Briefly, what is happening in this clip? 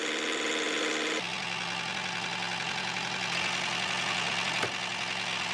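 Small electric gear motor of a homemade miniature toy tractor whirring steadily as it drives.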